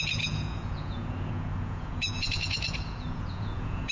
Masked Lapwing #1
Two adult Masked Lapwings protecting their chick hidden in the grass. Recorded on a Marantz PMD 661, 25 August 2021, with a Rode NT4.